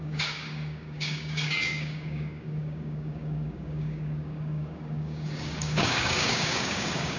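A few sharp metal clanks as steel pieces of the jig are handled, then, about five and a half seconds in, a loud metal scrape lasting about two seconds as the heavy sheet-steel box starts to tip over on its steel frame jig. A steady low hum runs underneath.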